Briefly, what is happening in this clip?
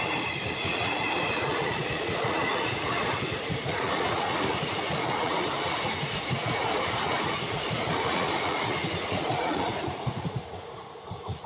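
Coaches of the 13033 Howrah–Katihar Express rushing past at speed.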